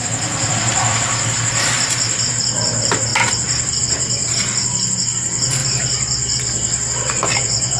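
Crickets trilling: a steady high trill with a faster pulsing chirp alongside it, and two sharp clicks, one about two and a half seconds in and one about seven seconds in.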